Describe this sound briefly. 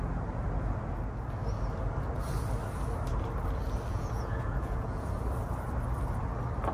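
Steady low outdoor background rumble, with a few faint, short bird chirps.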